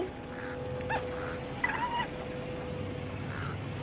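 A red fox on a leash giving two short, high whining yelps, one about a second in and one about two seconds in, over a faint steady tone.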